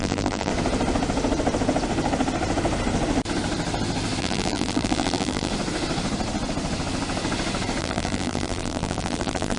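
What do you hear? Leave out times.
Kamov coaxial-rotor helicopter hovering low and setting down on a flight deck: a loud, steady din of its rotors and turbine engines, heaviest as it nears the deck.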